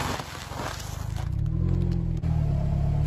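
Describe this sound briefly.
A car's tyre rolling slowly over small objects on asphalt, one after another, with a low engine and tyre rumble and sharp crackling and crunching as each object is crushed.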